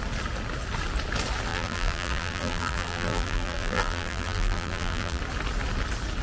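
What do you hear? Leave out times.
Light rain falling: a steady hiss dotted with many short, scattered drip clicks, over a low steady rumble.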